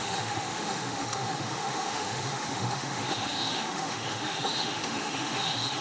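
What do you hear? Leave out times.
Strong windstorm wind blowing steadily, with a constant whistling tone through it and two spells of short, high-pitched squeals.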